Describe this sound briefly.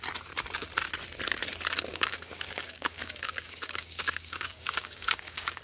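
Welsh pony walking in harness, its hooves and the cart's wheels crunching irregularly on gravel and packed dirt.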